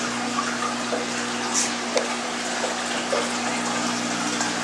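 Saltwater aquarium's circulation running on its sump system: steady water rushing and trickling, with a steady low hum underneath and a few small splashes.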